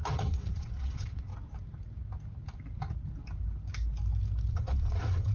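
Handling noise from a car radio head unit and its sheet-metal mounting sleeve being worked by hand: a few light clicks and taps, with some soft rustling, over a faint steady low hum.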